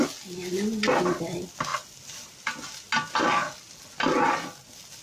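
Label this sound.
stirring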